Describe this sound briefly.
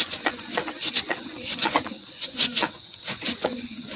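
Large kitchen knife slicing a peeled bamboo shoot by hand.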